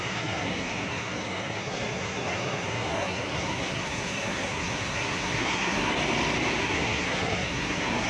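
Steady rushing, splashing noise of floodwater. From about five and a half seconds in, a vehicle wading through the water grows louder.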